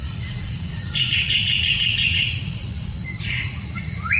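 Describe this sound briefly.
Wild birds calling over a steady high insect buzz.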